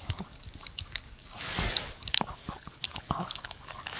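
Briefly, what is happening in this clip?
A Shih Tzu chewing and gnawing on a bully stick.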